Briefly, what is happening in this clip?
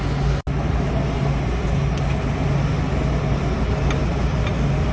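Steady low hum of running rooftop refrigeration machinery.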